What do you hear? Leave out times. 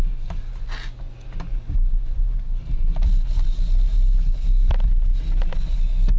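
Camera and tripod handling noise: a heavy low rumble on the microphone with scattered knocks and bumps as the camera is carried and set up.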